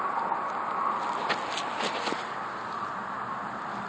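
Steady outdoor background hiss, with a quick run of four light clicks about halfway through.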